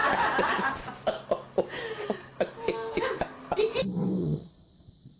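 A dog scent-rolling on its back on carpet makes busy scuffing and rubbing noises. The sound stops abruptly about four seconds in and near quiet follows.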